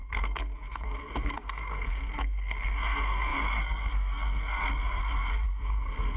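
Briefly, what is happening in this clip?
Mountain bike ridden down a forest trail: loud wind noise on the handlebar-mounted camera's microphone, mixed with the bike rattling and jolting over the ground.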